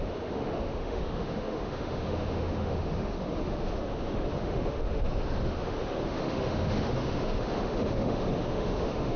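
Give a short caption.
Wind buffeting the microphone over rough surf breaking in an ocean inlet: a steady, dense rushing noise that swells and eases a little.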